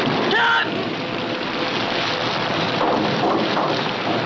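Heavy rain squall: a steady rush of wind and driving rain.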